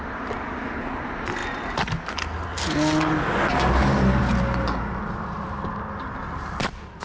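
A car passing by on the road, its tyre and engine noise swelling to a peak in the middle and fading away. Two sharp clicks, one before the car passes and one near the end.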